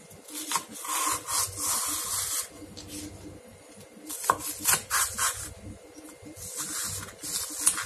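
Kitchen knife slitting green onion stalks lengthwise on a wooden cutting board, the blade scraping along the stalks and the board in three bouts of drawn strokes, with a few sharper ticks.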